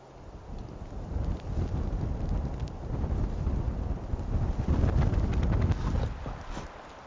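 Wind rumbling and buffeting on the microphone in gusts. It builds over a few seconds and eases off near the end.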